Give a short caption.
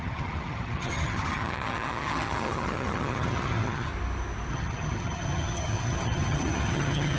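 SOR EBN 11 battery-electric city bus pulling away from a stop and driving off, with no diesel engine.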